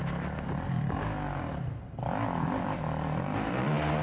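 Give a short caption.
Dirt bike engine revving, its pitch rising and falling in repeated sweeps as the bike climbs a steep sandy hill.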